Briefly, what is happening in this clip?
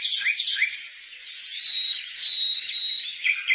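Several songbirds singing at once: a steady chorus of overlapping chirps, fast trills and short whistled notes, with brief lulls between phrases.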